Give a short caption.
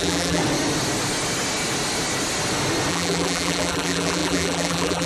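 Lockheed Martin F-35B's Pratt & Whitney F135 jet engine running loud at close range.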